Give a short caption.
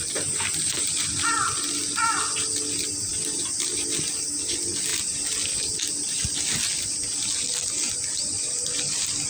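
Outdoor ambience with a steady high insect drone.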